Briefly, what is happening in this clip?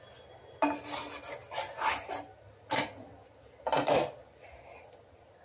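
Flat wooden spatula scraping and knocking against a nonstick tawa as a roti is lifted and turned: a string of short, sharp scrapes and taps.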